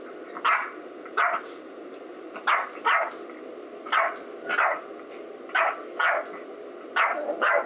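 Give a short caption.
A Yorkshire terrier barking at her own reflection in a mirror.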